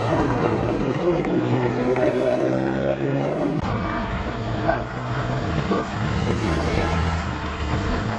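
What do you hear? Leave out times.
A motor vehicle's engine running close by, its pitch rising slowly.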